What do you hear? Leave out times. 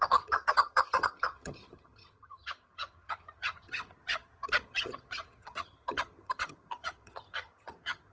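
Chukar partridge singing.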